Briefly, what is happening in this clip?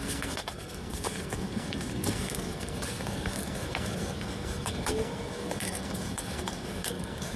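Metal tire irons clinking against a dirt bike's spoked rim and against each other as the tyre is levered over the rim: scattered, irregular sharp clinks.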